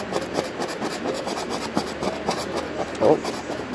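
A coin scratching the coating off a scratch-off lottery ticket in quick, repeated short strokes.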